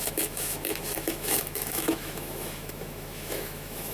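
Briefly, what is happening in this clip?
A screwdriver prying and scraping into a Nike Air Max 90 sneaker near the heel collar.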